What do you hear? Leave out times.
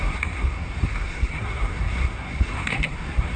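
A snowboard sliding and carving over packed snow, heard from a chest-mounted camera: a steady scraping rush with frequent small knocks from board chatter, mixed with wind on the microphone.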